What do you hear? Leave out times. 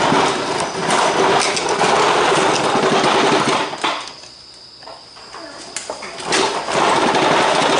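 Hand work with a screwdriver on a small Tecumseh engine's carburetor: scattered clicks and knocks of metal tools, with two long stretches of loud rustling noise. A steady high insect drone runs underneath.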